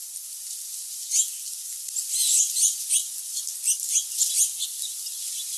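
Small songbirds chirping: a quick string of short, high calls from about one and a half seconds in until nearly five seconds, over a steady high hiss.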